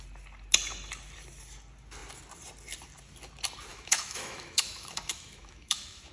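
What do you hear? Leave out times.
A person eating up close: chewing and biting, with many sharp, irregular clicks and crunches.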